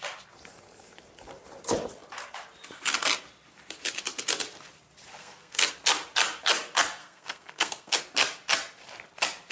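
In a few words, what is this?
plastic sack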